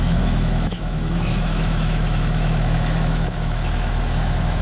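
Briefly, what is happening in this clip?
Kubota farm tractor's diesel engine running steadily.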